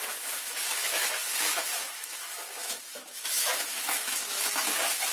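Irregular rustling, crinkling and scraping of white packing wrap and cardboard as wrapped stainless exhaust parts are handled inside their box, in a run of short scratchy strokes.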